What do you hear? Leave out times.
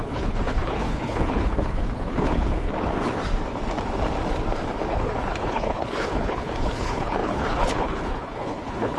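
Steady rush of wind on the microphone and fat-bike tyres rolling over a frozen trail, with scattered short knocks and rattles as the bike goes over bumps.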